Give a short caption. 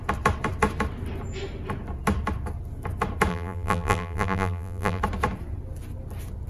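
Paintbrush dabbing and scrubbing paint onto a panel with a textured gesso ground, making irregular clusters of short taps and scratches. A steady low hum runs underneath.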